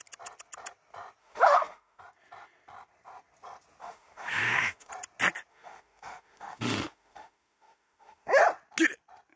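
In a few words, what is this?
dog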